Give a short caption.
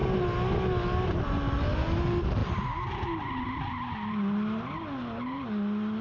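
Toyota GR Supra drift car's 2JZ straight-six engine, tuned to about 600 hp, revving up and down again and again through a drift, with tyre squeal.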